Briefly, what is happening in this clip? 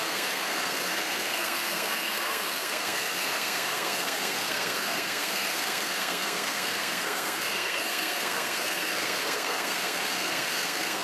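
Milwaukee M18 drain snake running steadily, turning a 7/8-inch cable as it is fed into a clogged sewer drain, with a steady high whine over the noise of the motor and cable.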